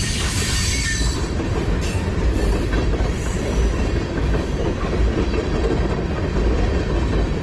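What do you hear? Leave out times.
Freight cars of a long mixed freight train rolling past close by: a steady rumble and clatter of steel wheels on the rails.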